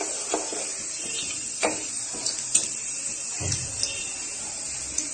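Cumin seeds sizzling in hot oil in a kadhai for a tadka: a steady high hiss, with a few light clicks and scrapes of the spatula against the pan and a dull knock a little past halfway.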